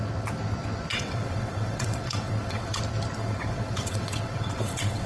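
A person chewing rotisserie chicken close to the microphone, with scattered sharp mouth clicks and smacks at irregular intervals over a steady low hum.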